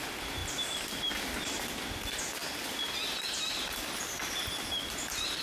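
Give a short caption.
Cloud-forest ambience in fog.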